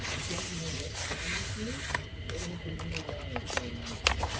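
Soft rubbing and rustling of thick paper pages and tucked cards as a handmade journal is handled and a page is turned. There are a few light taps and knocks, the sharpest just before the end.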